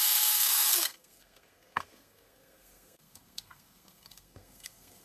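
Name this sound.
drill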